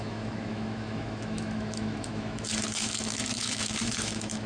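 Small plastic bags of diamond painting drills crinkling as they are handled, a dense burst of rustling in the second half over a steady low hum.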